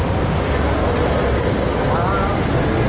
Ibagué, Ibagué, Tolima, Colombia - Ibagué deriva sonora02
Ejercicio de deriva sonora por el centro de Ibagué.
Punto de partida: Concha Acústica
Soundwalk excercise throughout Ibagué's dowtown.
Equipment:
Zoom h2n stereo mics Primo 172.
Technique: XY
November 2014